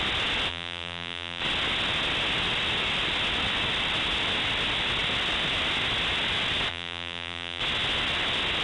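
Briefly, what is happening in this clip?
Power drill running steadily under load as it bores a pilot hole through the metal flagpole tube of a homemade alcohol stove.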